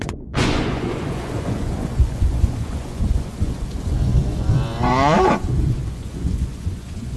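Steady rain with low thunder rumbling and a sudden thunderclap about half a second in. A cow moos once about four and a half seconds in.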